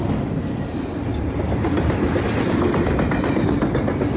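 CSX double-stack intermodal freight train rolling past: a steady rumble of wheels on rail with clickety-clack, growing a little louder with rapid clicking from about one and a half seconds in.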